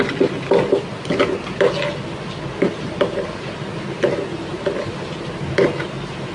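A metal spoon stirring a thick chocolate mixture in a glass bowl, clinking against the glass about ten times at an uneven pace.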